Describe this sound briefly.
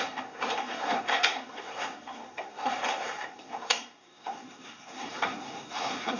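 Metal coupling being screwed by hand onto the threaded end of an exhaust pipe: repeated rasping metal-on-metal scrapes of the threads turning.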